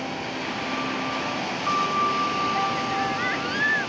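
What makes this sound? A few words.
ocean waves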